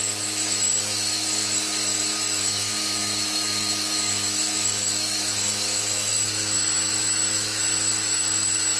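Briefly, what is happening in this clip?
Random orbital sander running on a wooden plank floor, with a shop vacuum drawing off the dust through a hose: a steady machine hum with a high whine.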